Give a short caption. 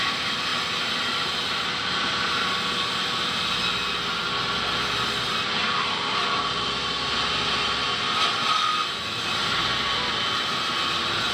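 Sawmill band saw running and cutting lengthwise through a hardwood log.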